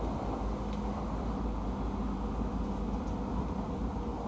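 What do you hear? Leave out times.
Running sound inside a JR East 209-series electric train's motor car (MoHa 209-1004): a continuous rumble of wheels on rail and traction equipment.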